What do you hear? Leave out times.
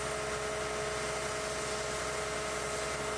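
Bucket truck's Cummins ISC diesel engine running steadily, with a constant whine above it, while the hydraulic aerial boom is being operated.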